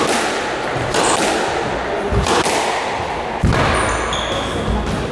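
Squash rally: the ball cracking off rackets and the court walls about five times, a little over a second apart, each echoing in the court. Sneakers squeak briefly on the wooden floor about three and a half seconds in, just after the loudest crack.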